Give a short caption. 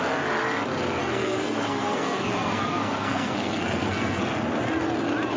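Several modified race cars' V8 engines running at racing speed, their pitch rising and falling as they pass around the oval.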